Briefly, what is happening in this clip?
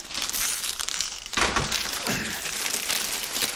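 Unboxing handling noise: a cardboard box scraped and knocked about and the plastic bag around a computer case crinkling, with several sharp knocks along the way.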